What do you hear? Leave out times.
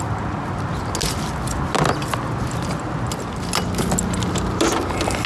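Scattered metallic clicks, clinks and knocks of hand tools and loosened screws as an RV TV antenna's mounting base is worked free of the roof.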